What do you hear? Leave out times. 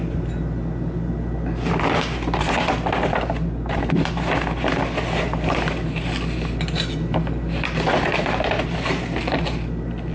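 A plastic bag of potting soil being handled and soil worked into a small terra cotta pot: several bursts of rustling and crinkling.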